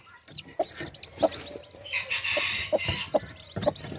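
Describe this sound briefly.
A broody free-range hen clucking and her newly hatched chicks peeping.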